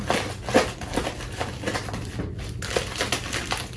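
Plastic bag crinkling faintly in irregular crackles as it is twisted tight around a packed mass of crushed chips.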